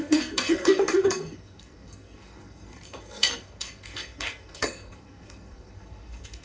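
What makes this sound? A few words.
spoon on plate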